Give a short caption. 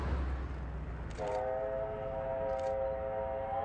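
Two SNCF 241 'Mountain' steam locomotives double-heading a train across a long viaduct: a steady deep rumble that swells and fades as the exhaust surges. Short honking calls come through now and then.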